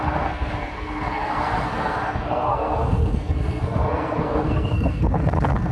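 Honda CD 70 motorcycle's 70cc single-cylinder engine running steadily at cruising speed, its hum mixed with loud wind rush buffeting the microphone.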